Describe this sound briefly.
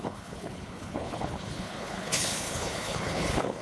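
The truck's Mercedes-Benz OM460 12.0-litre inline-six diesel idles steadily.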